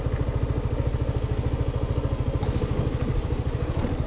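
2018 Yamaha XMAX 300 scooter's single-cylinder engine idling with a steady, even pulse.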